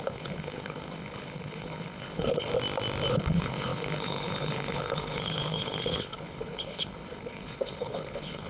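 Inside a great tit nestbox: knocks and scuffs of the adult bird moving on the nest, loudest in a cluster about two and a half to three and a half seconds in, over a faint thin high tone. In the last few seconds there are short, faint high peeps as the newly hatched great tit chicks gape and beg.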